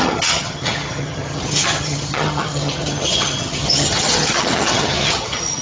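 A metal cell door's observation hatch slides open with clicks and clanks, then the heavy door is swung open about four seconds in with a louder knock and scrape. A thin high squeak follows near the end.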